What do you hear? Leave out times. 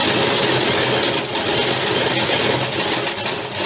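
Electric household sewing machine stitching a blouse sleeve, running in two spells.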